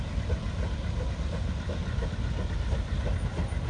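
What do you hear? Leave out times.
Steam traction engine working under load pulling an eight-bottom plow, its exhaust chuffing in a steady rhythm from the stack.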